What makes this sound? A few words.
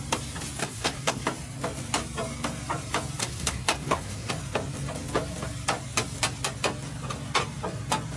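takoyaki pan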